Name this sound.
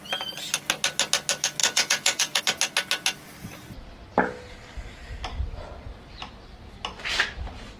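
hatchet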